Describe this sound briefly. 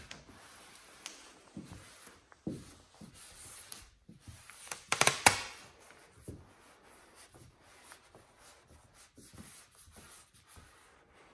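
Microfiber towel rubbing matte black vinyl film down onto a car bonnet, an irregular scuffing and swishing.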